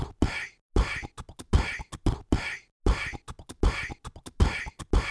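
Percussive outro beat in a steady rhythm: deep low kick thumps alternating with sharp, hissing snare-like hits, sounding beatbox-like.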